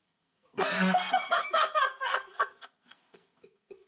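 A man laughing: a quick run of ha-ha pulses starting about a second in, dying away after about two seconds into a few faint breathy chuckles.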